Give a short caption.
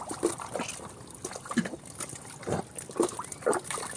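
Wet mud and shallow muddy water squelching and splashing in short, irregular bursts as hands grope through it for fish.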